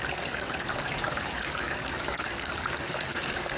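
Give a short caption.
Spring water falling in a thin stream from a mossy rock into a pond: a steady trickle and splash, dotted with small drips.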